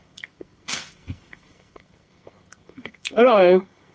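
A person chewing soft, moist dried persimmon (hoshigaki), with small wet mouth clicks and a short hiss about a second in. A single word is spoken near the end.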